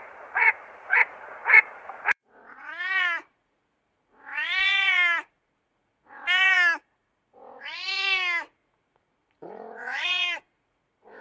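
A duck quacks about five times in quick succession. After a sudden cut, a small spotted wild cat meows six times, each meow drawn out and rising then falling in pitch, about one every second and a half.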